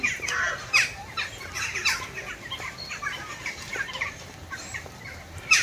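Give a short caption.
Busy outdoor park ambience: faint distant voices with many short, sharp high-pitched calls scattered throughout, over an intermittent low hum.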